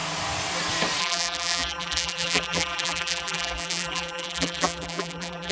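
Small sharp clicks of wooden belt pieces knocking together as they are handled and threaded, scattered at irregular moments over a steady hiss.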